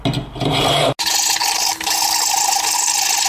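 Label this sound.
hacksaw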